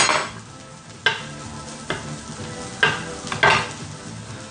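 Several short rustling and knocking handling noises as hands work with food and paper on a wooden cutting board. The loudest comes right at the start, and a few more follow about a second apart.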